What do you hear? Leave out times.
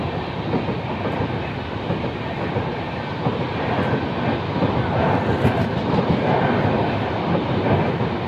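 Passenger coaches of an express train running through a station at speed: a steady rumble with the clatter of wheels over rail joints.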